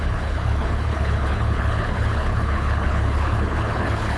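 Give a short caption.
Steady low wind rumble buffeting the microphone.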